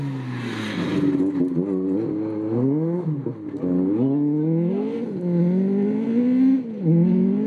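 Rally car engine revving hard as it passes on a loose gravel stage. Its pitch climbs and drops back several times as the driver shifts gear and lifts off. A rush of gravel noise comes about half a second in.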